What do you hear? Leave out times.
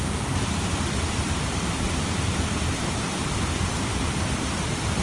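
Small waterfall pouring over a low rock ledge into a foaming pool: a steady, unbroken rush of splashing water.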